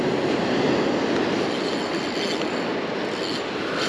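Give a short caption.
Steady rushing noise of surf on the beach, an even wash of sound without breaks.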